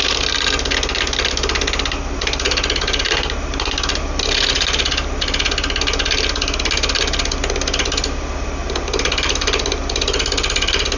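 Negative rake scraper cutting the outside of a natural-edge wooden bowl spinning on a woodturning lathe: a rapid, even clatter with the lathe's steady hum beneath. The cut breaks off briefly a few times.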